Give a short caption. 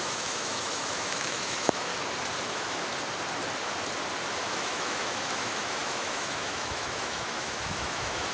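Heavy rain falling steadily on roofs and trees.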